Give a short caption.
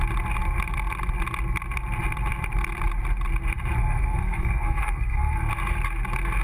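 Can-Am ATV engine running steadily under way on a dirt trail, its pitch wavering slightly with the throttle.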